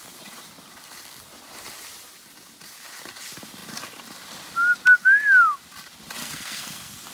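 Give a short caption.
Hiss and scrape of a rider sliding over snow.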